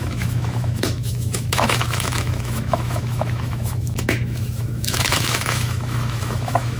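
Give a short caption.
Hands crushing and crumbling blocks of reformed gym chalk: irregular soft crunches and crackles, with a few sharper, louder cracks, over a steady low hum.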